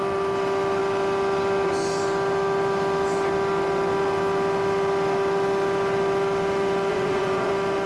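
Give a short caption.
Ship's whistle of the Seikan ferry Hakkoda Maru sounding one long blast.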